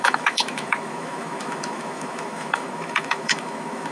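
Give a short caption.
Computer keyboard keys being typed in two short runs.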